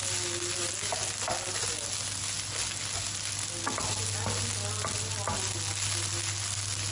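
Rice frying in oil in a non-stick frying pan, sizzling steadily while a wooden spatula stirs it. The spatula knocks and scrapes against the pan now and then, loudest about a second in and several times between three and a half and five and a half seconds in.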